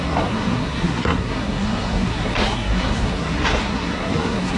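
Amritsar (Lahori) Express passenger coaches rolling along a station platform, heard from beside the coach: a steady low rumble of wheels on rail, with a sharp clack from the rail joints about every second.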